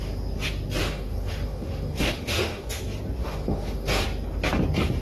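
Fingertips rubbing butter into flour in a plastic mixing bowl, the rubbing-in stage of shortcrust pastry: faint, irregular rustling and scraping strokes.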